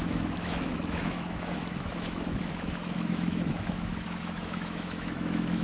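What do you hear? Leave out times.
Wind buffeting the microphone over water rushing and splashing along the hull of a kayak under way, with a steady low hum from the Old Town Sportsman 106's Minn Kota electric drive motor.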